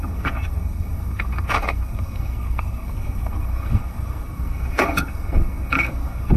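Metal hand tools (sockets, extensions and a ratchet) clinking against one another and a metal parts tray as they are picked up and put down: scattered sharp clinks, the loudest about five seconds in, then a dull thump near the end, over a low steady rumble.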